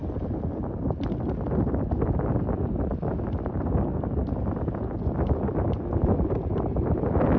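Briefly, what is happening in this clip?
Wind buffeting the microphone.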